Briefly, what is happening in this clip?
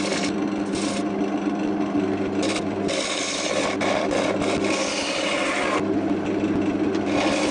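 Wood lathe motor humming while a turning tool scrapes the spinning oak blank.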